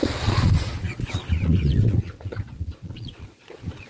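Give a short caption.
Hens calling with many short, high chirps as they forage.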